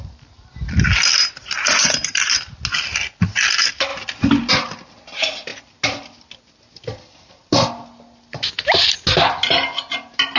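Handling noise from a satellite dish and its metal mounting bracket being turned over and fitted: irregular knocks, clanks and short scrapes, with a few sharper knocks near the end.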